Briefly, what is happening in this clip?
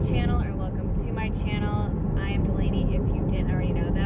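Steady road and engine noise inside a moving car's cabin, a loud low rumble, with a woman talking over it.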